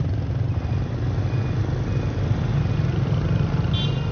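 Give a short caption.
Busy street traffic, a steady rumble of motorbike and car engines.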